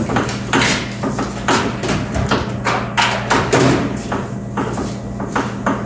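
Irregular metallic clicks and knocks as a Kryptonite Death Grip tie rod is handled and worked through the front suspension arms to be threaded in. The loudest knock comes a bit under three and a half seconds in, over a steady low hum.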